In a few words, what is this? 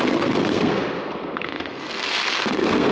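fireworks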